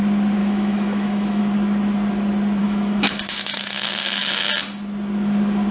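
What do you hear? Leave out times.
Hobart 210 MVP MIG welder laying a single tack weld.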